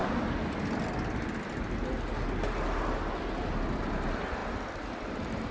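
Steady outdoor background rumble with no distinct events, like distant traffic heard through a security camera's microphone.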